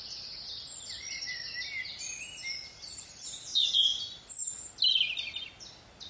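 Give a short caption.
Woodland birdsong.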